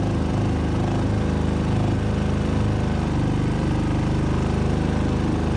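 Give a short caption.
Single-cylinder 6.5 hp Predator engine on a Four Rivers Mini mud motor, running steadily under way as it pushes a small boat across shallow floodwater.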